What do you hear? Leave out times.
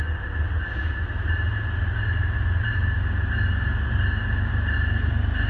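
MBTA HSP-46 diesel-electric locomotive, a Cummins QSK95 engine, approaching at the head of a commuter train: a deep rumble that grows steadily louder as it nears and draws alongside.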